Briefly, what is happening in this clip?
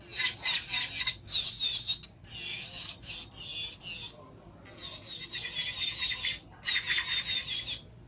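Electric nail drill with a sanding band bit grinding down an artificial nail, a high-pitched whine that comes in repeated bursts as the bit is pressed to the nail and lifted off.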